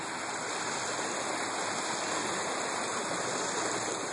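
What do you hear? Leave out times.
Shallow water rushing and splashing along a fountain's stone channel.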